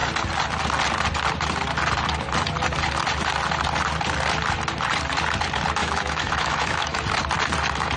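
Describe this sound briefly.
Hungry Hungry Hippos board game clattering fast and without a break as the plastic hippo levers are hammered over and over, the hippos' jaws clacking against the board.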